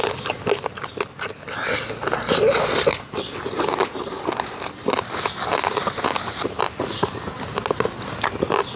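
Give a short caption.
A person chewing a mouthful of food with lips closed, with many short wet clicks and smacks from the mouth. It is picked up close by a clip-on microphone.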